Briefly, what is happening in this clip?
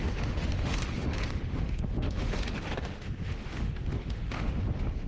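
Mountain bike riding down a dirt trail: tyres on loose dirt and many short rattles and knocks from the bike. Wind buffeting the microphone grows louder as the bike picks up speed.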